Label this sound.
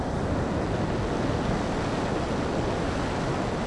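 wind noise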